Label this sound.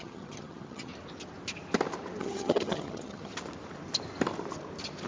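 tennis ball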